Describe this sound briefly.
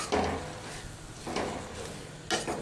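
A steel spoon stirring and scraping chopped ridge gourd and moong dal around a steel kadhai, with irregular clinks and clacks of the spoon against the pan, over a faint sizzle from the hot masala.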